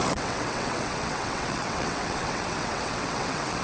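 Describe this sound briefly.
Steady rush of a wide, curtain-like waterfall about 10 m high pouring into a shallow plunge pool.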